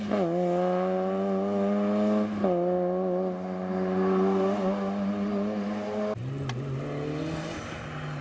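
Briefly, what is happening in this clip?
Peugeot 106 rally car's engine revving hard on a stage, its pitch climbing and dropping repeatedly as it shifts gears and lifts for corners.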